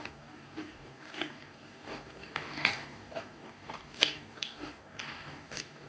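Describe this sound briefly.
A person chewing and crunching crisp food close to the microphone: sharp, irregular crunches.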